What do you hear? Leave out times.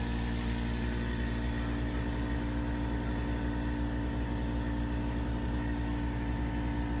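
A large engine running loud and steady at one constant speed, with a deep low hum.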